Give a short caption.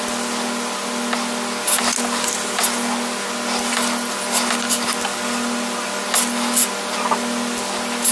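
Small metallic clicks and light scraping from a precision screwdriver working on an Orlik 153 petrol lighter's parts and a sheet of paper.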